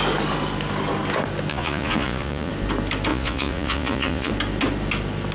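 Plastic keys clicking in a quick, irregular run that grows dense in the second half.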